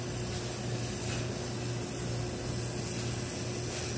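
3Doodler 3D printing pen running at slow extrusion speed: a steady hum with a thin constant tone, from its cooling fan and filament-drive motor.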